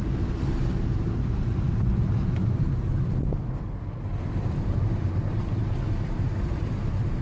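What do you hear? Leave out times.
Car driving on a paved road.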